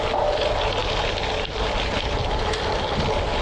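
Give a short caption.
Tyres rolling steadily over a gravel road, a continuous crackling crunch, with wind rumbling on the microphone.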